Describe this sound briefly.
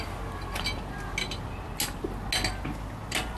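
Metal wheel wrench clinking against the wheel bolts of a car's alloy wheel.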